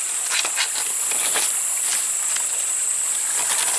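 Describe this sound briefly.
Steady high-pitched insect chorus, with leaves and twigs of a spicebush rustling and crackling in short bursts as its branches are pulled and handled.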